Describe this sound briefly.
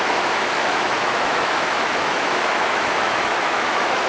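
Loud steady rushing noise, like heavy rain or a strong hiss, with no rhythm and no break.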